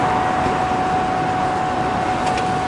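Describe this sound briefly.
Steady noise of heavy construction machinery running.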